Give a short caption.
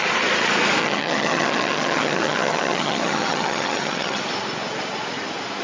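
Outdoor ambience.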